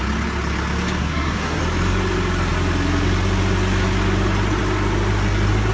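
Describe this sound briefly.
John Deere 310J backhoe loader's diesel engine running under load, its speed rising and falling as the operator works the backhoe arm and loader bucket to push the machine out of deep mud.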